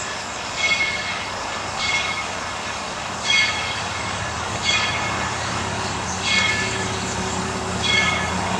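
Steam locomotive bell of Tweetsie Railroad's 2-8-2 Mikado #190 ringing steadily, one stroke about every second and a half, as the engine approaches. A low rumble from the oncoming train builds toward the end.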